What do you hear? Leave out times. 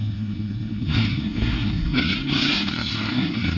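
Ford Explorer's engine exhaling through a Spintech 2.5-inch X-pipe and dual Spintech Super Pro Street mufflers. It idles steadily and is revved up and let fall back to idle several times: a short rev, two longer ones.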